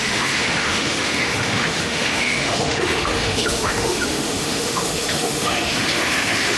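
Kitchen tap running water in a steady stream, starting and stopping abruptly.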